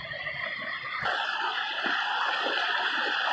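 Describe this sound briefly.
Steady rush of a mountain stream running with snowmelt.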